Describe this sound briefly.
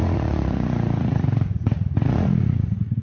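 Off-road buggy engine revving hard on a steep dirt climb, its pitch rising and falling with the throttle.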